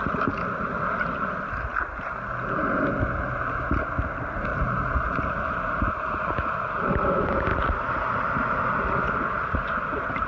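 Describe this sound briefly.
Muffled underwater sound picked up by a camera held below the surface: a steady hiss and gurgle of water, broken by a few dull knocks.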